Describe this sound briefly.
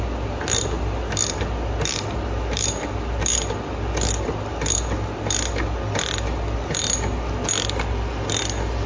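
Hand socket ratchet clicking as a bolt is driven in.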